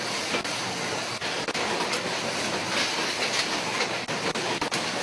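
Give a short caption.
Syringe assembly-line machinery running with a steady, dense clatter and many small clicks.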